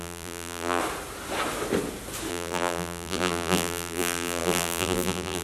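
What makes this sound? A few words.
gi rustling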